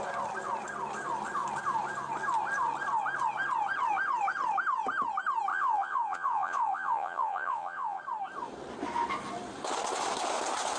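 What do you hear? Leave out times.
Police car siren on a fast yelp.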